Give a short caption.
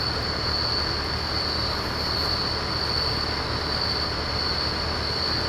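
Insects trilling steadily and high-pitched in the night woods.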